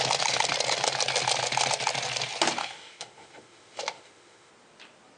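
Walking toy's small electric motor and plastic gears running, a rapid clicking over a steady low hum, cutting off abruptly about halfway through. A short knock follows about a second later.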